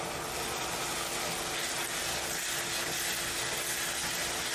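Chopped tomatoes sizzling as they fry in hot oil in an iron pan, stirred with a metal spatula, over a steady low hum.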